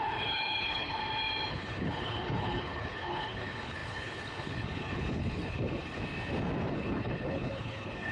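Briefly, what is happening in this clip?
Double-stack intermodal freight cars rolling past with a steady low rumble, their steel wheels squealing on the rails.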